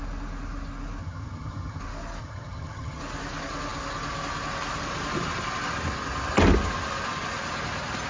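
A 2011 GMC Sierra pickup's door shut once with a solid slam about two-thirds of the way in, after a couple of small knocks, over a steady low hum.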